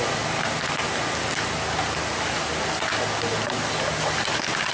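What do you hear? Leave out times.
Footsteps on a dusty barn floor: scattered light clicks and ticks.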